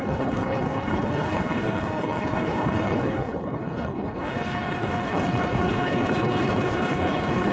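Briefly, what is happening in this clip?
Parrot Disco fixed-wing drone's electric motor and propeller buzzing in flight.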